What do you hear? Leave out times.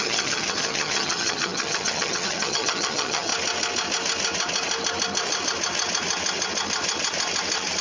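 Excavator-mounted hydraulic rock breaker hammering limestone in a rapid, unbroken run of blows, over the excavator's running diesel engine.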